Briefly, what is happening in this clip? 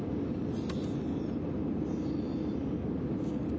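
Steady roar of jet engines and rushing air heard inside an airliner cabin, shortly after take-off.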